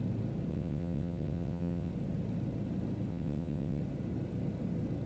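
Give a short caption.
Diesel engine of a JCB backhoe loader running steadily at low revs, a constant low hum.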